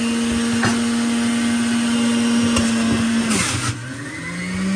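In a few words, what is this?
juicer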